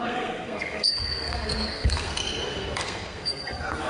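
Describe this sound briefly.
Badminton rackets striking a shuttlecock in a doubles rally.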